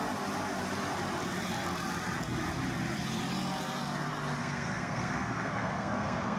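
A pack of dirt-track race cars running hard around the track, many engines together in a loud, steady drone, with one car passing close by right at the start.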